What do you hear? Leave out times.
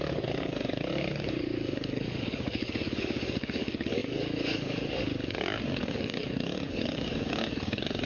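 Dirt bike engine heard from on board the rider's own bike, running and revving up and down as it rides the trail.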